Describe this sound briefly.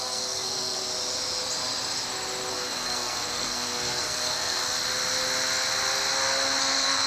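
Steady high-pitched drone of summer insects, with a faint low drone underneath.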